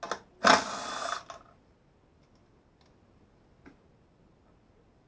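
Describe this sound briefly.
Power drill driving screws into a wooden board.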